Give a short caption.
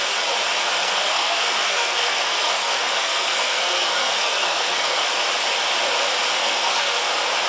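Blackboxx 'Silver Flower' 12-inch giant fountain firework burning.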